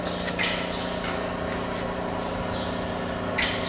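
Automatic stainless-steel fryer humming steadily as its motor slowly lifts the perforated frying basket out of the oil, with short hisses now and then.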